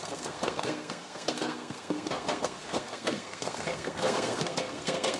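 Footsteps crunching on gravel with irregular knocks and clanks from a hand truck carrying a large air compressor tank as it is maneuvered.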